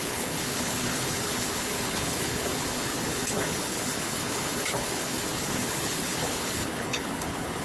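Meat sizzling steadily on a griddle pan over a portable butane gas stove, with three sharp clicks in the second half.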